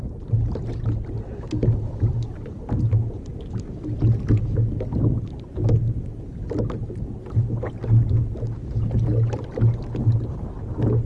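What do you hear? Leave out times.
Water lapping and slapping against the hull of a sit-on-top kayak, with irregular low knocks and small splashes.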